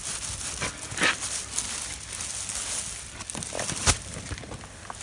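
Plastic film crinkling as gloved hands handle shrink-wrapped cigarette cartons, with scattered clicks and knocks; one sharp knock about four seconds in is the loudest.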